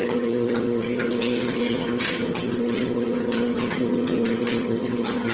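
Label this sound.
treadmill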